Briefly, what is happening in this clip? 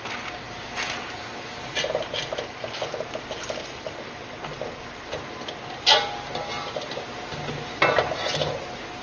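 A slotted metal spatula scrapes and clinks against a wok as fried sticky-rice cakes are pushed and lifted from shallow oil, with a light sizzle underneath.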